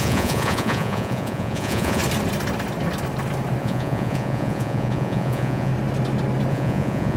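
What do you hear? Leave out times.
HGV lorry's diesel engine running steadily under way, heard from inside the cab as a low drone mixed with road noise. A few short knocks come through over it.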